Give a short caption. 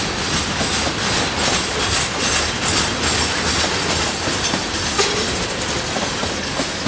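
Freight cars of a manifest train rolling past, steel wheels running on the rails in a steady, loud noise.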